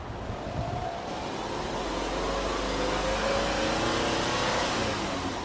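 Subaru Impreza hatchback 1.5i-S's 1.5-litre flat-four (boxer) engine revved slowly in neutral and let back down, its exhaust note rising in pitch and loudness to a peak about three and a half seconds in, then falling.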